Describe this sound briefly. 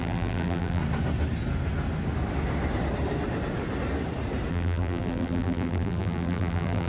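Double-stack intermodal freight train's loaded well cars rolling past close by: a steady, heavy rumble of steel wheels on rail with scattered clacks.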